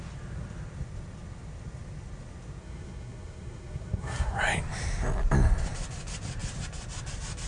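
Mostly quiet, with a brief murmured voice a little past the middle. Near the end, a stiff paint brush scrubs oil paint onto a stretched canvas in quick, faint strokes.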